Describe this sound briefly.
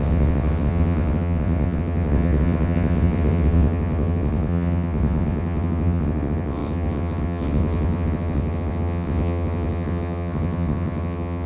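Scania K230UB single-deck bus running along a town street, heard from inside the passenger cabin: the diesel engine and ZF gearbox hum over a steady low road rumble, the engine note rising and falling.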